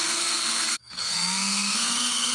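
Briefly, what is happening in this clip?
A power driver drives small screws into a pine board in about ten short runs of motor whine.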